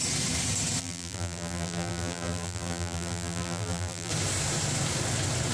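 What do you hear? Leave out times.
Vegetables sizzling in a steel kadai while a metal spatula stirs them, with sharp clicks and scrapes of the spatula against the pan.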